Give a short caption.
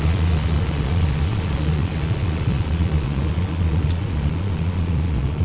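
Cabin noise of a Cessna 310 in its landing rollout: a steady low rumble from the twin piston engines at idle and the wheels on the runway.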